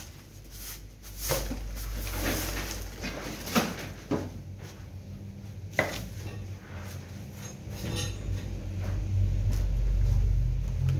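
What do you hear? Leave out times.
A broom sweeping demolition debris: irregular scraping strokes with scattered knocks.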